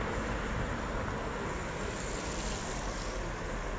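Steady outdoor city ambience: an even low rumble and hiss with no single distinct event.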